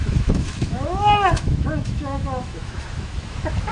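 A person's wordless vocal sound, drawn out and arching up then down in pitch, followed by a shorter second call, over a steady low rumble.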